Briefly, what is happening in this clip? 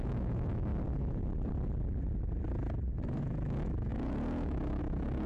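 Enduro motorcycle engine revving up and down as the bike is ridden over a rough dirt trail, very loud on the on-board microphone.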